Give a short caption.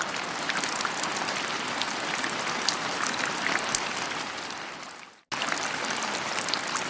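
Steady rain with many small drop ticks.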